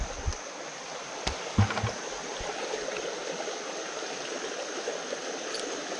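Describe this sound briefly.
Small rocky creek flowing steadily, a constant rush of water over stones.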